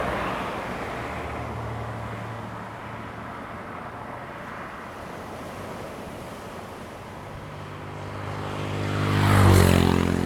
南興村, Dawu Township - Traffic and the waves
Sound of the waves, In the side of the road, Traffic Sound, The weather is very hot
Zoom H2n MS +XY
Taitung County, Taiwan, 5 September 2014, 16:09